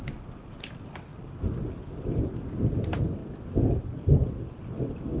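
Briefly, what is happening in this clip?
Thunder rumbling quietly, rolling in several low swells.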